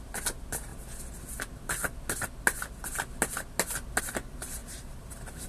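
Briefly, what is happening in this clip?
Tarot cards being shuffled by hand, overhand-style.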